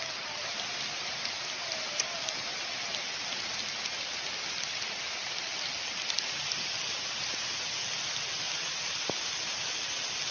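Steady rain falling, an even hiss throughout, with a few sharp ticks of single drops.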